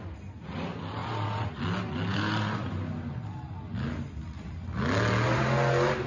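Monster truck engine revving hard in repeated rising and falling bursts as the truck drives the arena. It is loudest about four and a half seconds in, as the truck launches off a jump.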